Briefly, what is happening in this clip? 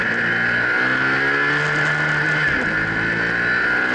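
Motorcycle engine under way, its pitch climbing and sagging with the throttle and dropping sharply at several gear changes, over a steady high-pitched rush of wind.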